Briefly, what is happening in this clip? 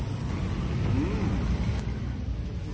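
Road traffic: a steady low engine rumble from motor vehicles.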